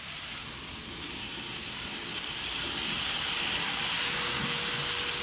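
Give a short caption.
Kato N-scale E233 model train running along its track: a steady hissing rush of wheels on rail with a faint motor whine.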